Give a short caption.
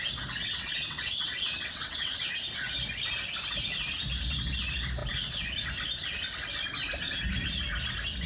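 Small forest birds chirping in quick runs of short repeated notes over a steady high-pitched insect drone.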